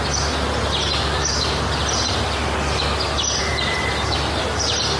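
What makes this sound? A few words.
bird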